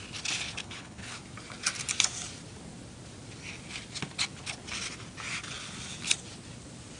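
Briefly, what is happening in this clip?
Paper pages of a thin book being turned by hand: rustling in irregular bursts, with several sharp page flicks and snaps.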